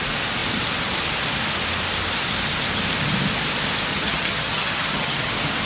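Heavy rain falling steadily, splashing on a wet road and lawn: an even, unbroken hiss.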